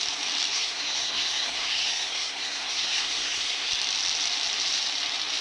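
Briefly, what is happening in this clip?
Kitfort KT-575 upright wet-cleaning vacuum running steadily with its steam on as it is pushed over a rug. Something rattles inside it, which the owner takes for debris it has picked up.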